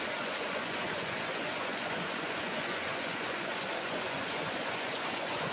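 A river running fast over rocks and shallow rapids, a steady, even rush of water.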